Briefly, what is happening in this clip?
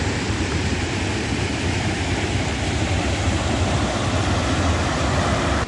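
Dudhsagar waterfall's water rushing and crashing into the rock pool, a loud steady noise with a low rumble underneath.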